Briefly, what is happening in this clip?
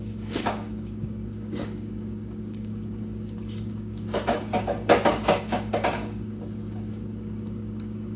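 A pot of conch stew boiling over a steady low electrical hum.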